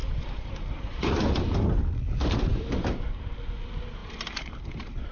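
Bicycle rolling over cracked asphalt, with a steady low rumble of tyres and wind. A few louder rattling knocks and scrapes come between about one and three seconds in, and a few light clicks follow a little later.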